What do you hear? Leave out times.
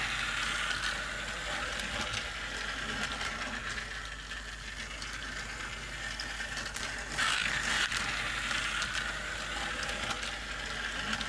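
Motorized plastic toy car racing track running, its gears whirring and clicking steadily as small plastic toy cars run along the track.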